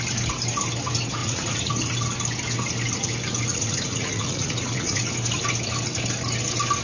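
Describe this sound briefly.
Aquarium filter running: water steadily trickling and splashing over a low, steady hum.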